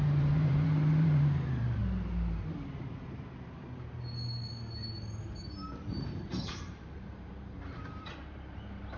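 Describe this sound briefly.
Garbage truck's diesel engine revving hard.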